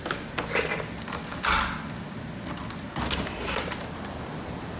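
A house door being unlocked and opened: a few light clicks from the deadbolt and knob, a sharp loud clack about one and a half seconds in, then a few more clicks a couple of seconds later.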